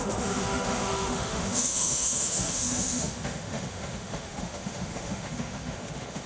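An electric locomotive followed by vintage green passenger coaches passing close by: a loud, steady rumble with a loud hiss about two seconds in while the locomotive goes by. From about halfway through comes the clickety-clack of the coaches' wheels over the rail joints.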